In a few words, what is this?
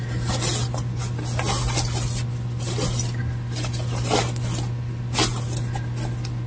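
ribbon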